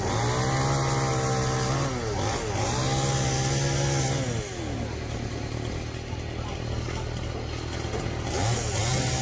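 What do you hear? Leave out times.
Chainsaw cutting through a thick wooden beam, its engine revving up and dropping back again and again.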